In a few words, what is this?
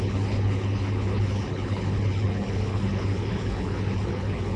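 tractor engine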